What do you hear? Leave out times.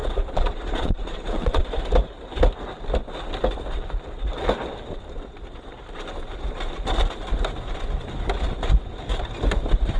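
Motorcycle coasting down a dirt track with its engine off: tyres crunching over gravel and the bike rattling and knocking irregularly over bumps, with wind rumbling on the microphone.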